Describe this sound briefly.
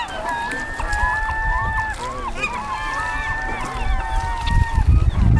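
A flock of gulls calling over and over, many birds at once, a mix of long level cries and short bending calls.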